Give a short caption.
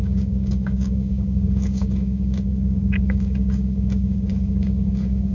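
A steady low machine hum, with faint scattered clicks and scrapes of a knife filleting a fish on a plastic cutting board.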